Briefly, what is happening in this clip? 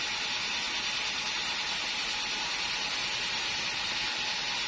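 Large vertical band sawmill ripping a teak log, a steady high-pitched hiss of the blade cutting through the wood.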